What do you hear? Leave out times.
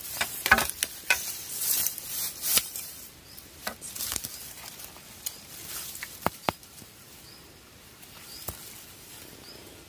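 Rustling through grass and dry leaves, with irregular clicks and scrapes as a gloved hand pokes among stones and litter on the ground.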